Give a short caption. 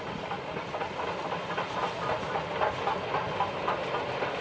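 Coaches of a steam-hauled passenger train rolling past, wheels clattering over the rail joints in a quick run of clicks over a steady rumble.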